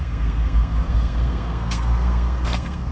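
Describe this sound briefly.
Hydraulic power unit of a scissor lift table running with a steady low hum.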